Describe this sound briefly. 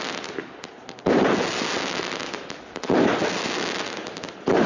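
Argento Iris, a 36-shot 25 mm fireworks cake, firing shot after shot.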